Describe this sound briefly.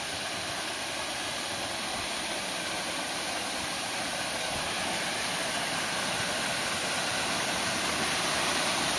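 Waterfall: water pouring in several thin streams down a stone wall into a shallow pool, a steady rushing that grows steadily louder throughout.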